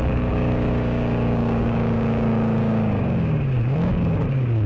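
Porsche 928 S4's V8 exhaust, loud and close at the tailpipe while driving. The engine note holds steady, then the revs fall off about three seconds in, rise briefly near four seconds and fall away again.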